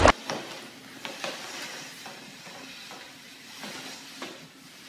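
A moment of water splashing from a dog swimming in a pool cuts off right at the start. Then a faint hiss with a few soft taps and rustles from a closed umbrella being shoved across a tile floor by a cat hidden underneath it.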